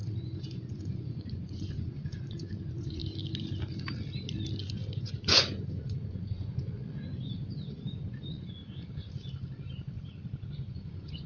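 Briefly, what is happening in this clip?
Small birds chirping over a steady low rumble.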